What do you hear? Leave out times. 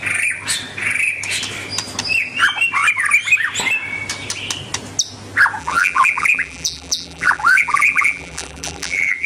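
White-rumped shama (murai batu) singing a long run of loud, varied whistled phrases, one after another with short pauses, the notes sliding up and down in pitch.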